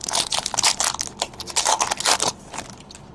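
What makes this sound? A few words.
foil wrapper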